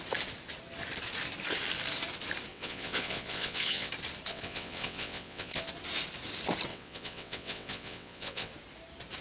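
Irregular rustling and crinkling of paper and dry leaves with scattered sharp clicks, as chopped herbs are picked up from a paper sheet and dropped into a pan. The loudest rustles come about one and a half and three and a half seconds in, and a sharp click about six and a half seconds in; it grows sparser after that.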